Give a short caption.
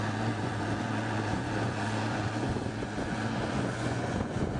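Case IH 1455 XL tractor's six-cylinder diesel roaring steadily through a stainless-steel exhaust, under heavy load pulling a subsoiler set about 60 cm deep.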